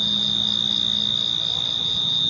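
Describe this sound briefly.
Cricket singing from the mouth of its burrow: a steady, unbroken high-pitched trill.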